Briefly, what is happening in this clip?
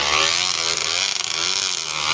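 Dirt bike engine revving up and down repeatedly as it is ridden up a steep, loose dirt slope.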